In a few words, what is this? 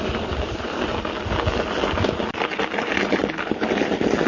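bike tyres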